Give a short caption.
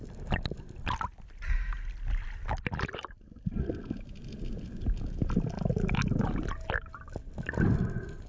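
Muffled underwater water noise picked up by a camera in a waterproof housing: irregular gurgling and sloshing surges with short crackles throughout.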